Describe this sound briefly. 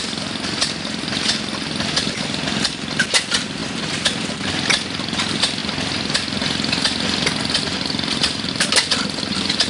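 4 hp gearless McVicker hit-and-miss gas engine running on its piston-trip governor.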